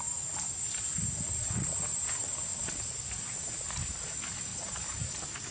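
Steady high-pitched drone of insects, with a few dull low thumps, two of them close together a little over half a second in.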